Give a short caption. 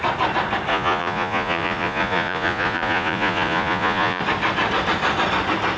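Steam locomotive working.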